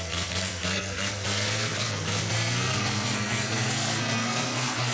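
A 4x4 pickup's diesel engine revving hard under load as it churns up a deep mud track. Its note climbs over the first few seconds and then holds high.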